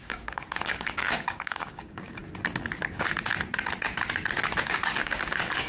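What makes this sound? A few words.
foil wrapper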